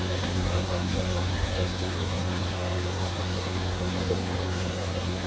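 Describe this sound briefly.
1975 Corvette's 350 small-block V8 idling steadily, with an even low drone that does not change. The engine is running to bleed air from the cooling system after a new aluminum radiator was fitted.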